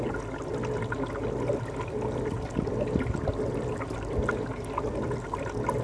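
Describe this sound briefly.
Water running steadily through a reef aquarium's circulation, with a steady low hum and small scattered ticks over it.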